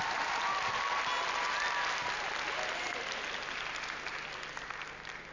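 Audience applauding, swelling in the first second or so and then fading away near the end.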